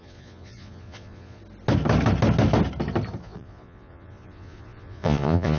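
Knocking on a wooden door: a quick run of about ten knocks, then a shorter run of four knocks about three seconds later.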